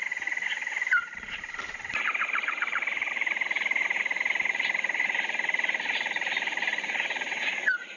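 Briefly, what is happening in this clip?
Night-time rice-paddy chorus of insects and frogs, with a steady high buzz.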